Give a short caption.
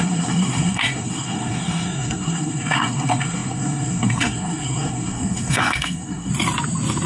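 Steady high-pitched insect chorus of crickets, with scattered sharp clicks and taps from eating.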